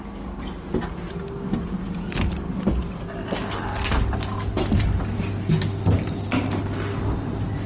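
A door being opened and passed through, with sharp clicks and knocks from the latch and door and from handling, the loudest two near the end, over a steady low hum.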